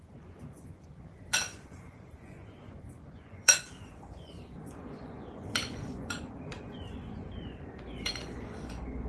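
Metal kitchen utensil clinking sharply about five times, the loudest about three and a half seconds in, while curd cheese is scooped and spread on dough. Faint bird chirps in the background.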